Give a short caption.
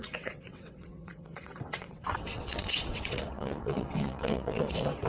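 Small dog (Shih Tzu) nibbling at fingers: faint clicks of teeth.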